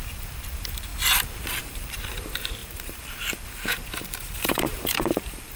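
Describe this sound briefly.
Underwater knocks and scrapes of a hand spear's prongs being jabbed into a hole in the rocky seabed, over a steady low rumble.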